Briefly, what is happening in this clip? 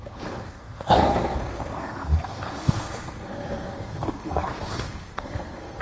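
Oars working the water beside an inflatable rowboat: irregular dips and splashes.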